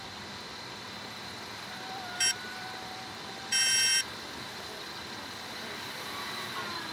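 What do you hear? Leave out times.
Steady tyre and road noise of a car cruising at highway speed. Two loud high-pitched beeps or honks cut through it.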